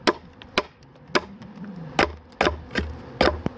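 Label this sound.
knife chopping wood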